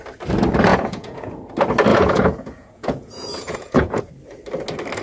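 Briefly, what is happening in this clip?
Plastic body and clear canopy of an Action Man Silver Speeder toy car being handled: irregular rubbing and knocking in several bursts.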